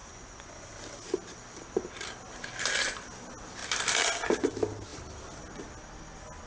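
Small objects being handled by hand: scattered light taps and knocks, with two short bursts of rustling about two and a half and three and a half seconds in, the second the loudest.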